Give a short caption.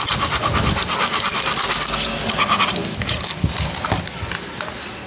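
Ballpoint pen scribbling fast on lined notebook paper: a rapid scratchy rasping that stops and starts in stretches.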